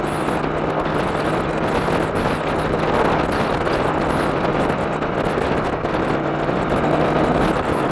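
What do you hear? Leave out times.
2007 Triumph America's 865cc parallel-twin engine running under way, with wind rushing over a helmet-mounted microphone.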